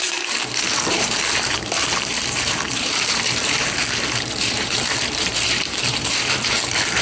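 Wet squishing and squelching as a plastic-gloved hand kneads thinly sliced pork into a thick doenjang (soybean paste) marinade in a bowl, with crinkling of the plastic glove. The sound is continuous, with many small squelches and crackles.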